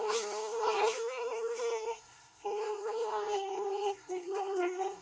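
A voice holding long, steady notes: three drawn-out hums, the first rising at the start, with short breaks between them.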